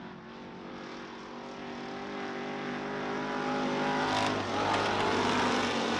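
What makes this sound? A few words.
race car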